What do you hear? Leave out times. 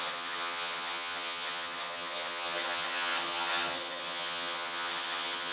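Angle grinder with a flap disc grinding steel, running steadily under load. The motor's hum shifts pitch a few times as the pressure on the disc changes.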